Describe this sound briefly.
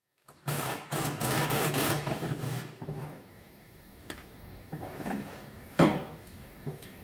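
Cordless impact driver with a square bit running in short bursts, backing out the screws that hold a steel rib to the bus's side panel.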